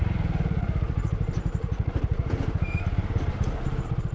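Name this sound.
motorcycle engine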